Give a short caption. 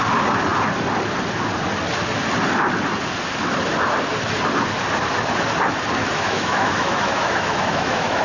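Saab 35 Draken jet fighter's afterburning turbojet roaring steadily through a display pass.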